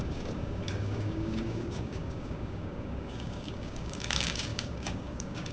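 Handling of a chiropractic Y-strap as it is fitted around the head: a few small clicks and rustles of the nylon strap, then a short loud crackling rip about four seconds in.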